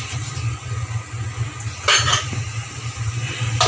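A steel spoon knocking against a kadai twice, about two seconds in and again near the end, each a short metallic clink, over a steady low hum.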